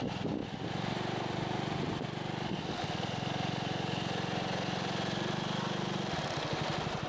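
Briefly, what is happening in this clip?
Motorcycle engine running at low speed in slow, stop-and-go traffic, its firing pulses rapid and even.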